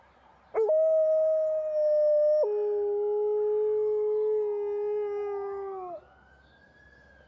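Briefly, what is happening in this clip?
Alaskan Malamute howling.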